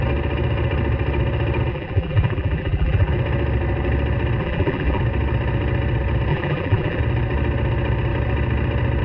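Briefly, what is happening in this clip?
KTM Duke 390's single-cylinder engine running at a steady pitch while riding.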